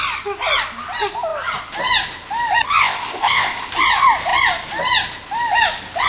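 Chimpanzees giving pant hoots: a run of short rising-and-falling hoots, about two a second, from several overlapping voices at different pitches.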